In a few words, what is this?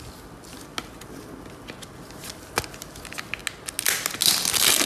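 card pack wrapper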